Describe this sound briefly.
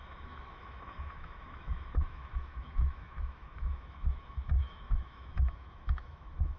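Steady low rumble of riding.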